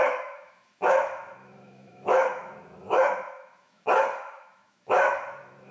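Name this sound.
dog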